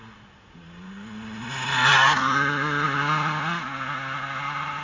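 Dirt bike engine revving hard, loudest about two seconds in as the bike passes close, then held at steady high revs while it climbs the steep trail away and grows fainter.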